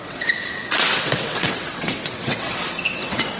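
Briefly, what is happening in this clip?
Badminton rally on an indoor court: several sharp racket strikes on the shuttlecock.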